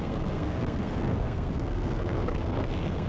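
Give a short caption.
Loud, steady wind rumble on the Xiaomi Yi 2K action camera's microphone while travelling along a road at speed, with vehicle noise underneath.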